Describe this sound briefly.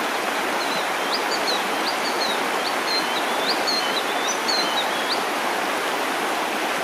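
Shallow stream flowing steadily over stones.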